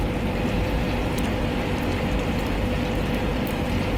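Thick chicken curry gravy simmering faintly and steadily in a pan, with a faint steady hum underneath.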